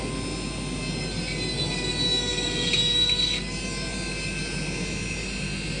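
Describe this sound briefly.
Rotary carving tool fitted with a small tungsten carbide ball burr, whining at high speed, its pitch dipping and wavering as the burr cuts into the wood.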